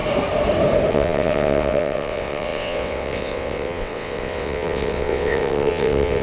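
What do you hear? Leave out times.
Electric train running, heard from inside the carriage: a steady rumble of the wheels on the track under the whine of the traction motors.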